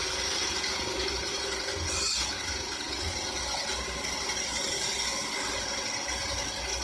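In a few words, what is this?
bandsaw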